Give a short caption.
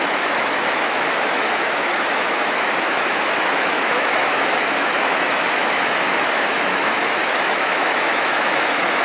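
The 9/11 Memorial reflecting pool's waterfall.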